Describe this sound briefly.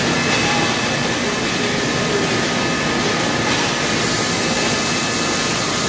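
Blown-film plastic extrusion line running: a steady, loud rush of blower air and machinery, with a few faint steady high whines over it.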